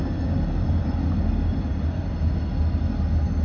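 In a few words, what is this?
freight train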